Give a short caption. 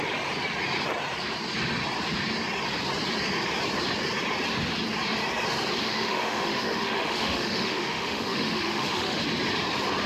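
Freight train of covered hopper cars passing close by at speed, steel wheels clacking over the rails.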